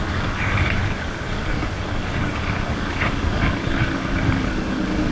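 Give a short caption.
Wind buffeting the microphone, with a few faint clicks.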